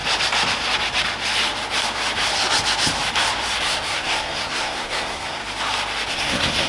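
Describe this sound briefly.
Steady scratchy scrubbing of a car's surfaces, many quick rubbing strokes.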